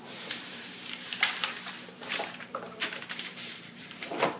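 Scattered light clicks and knocks with some rustling: small objects being handled and set down.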